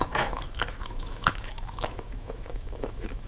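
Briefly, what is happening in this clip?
Close-miked chewing of balut (boiled fertilized duck egg) and fresh herbs, with many small, irregular crunches, clicks and wet mouth sounds.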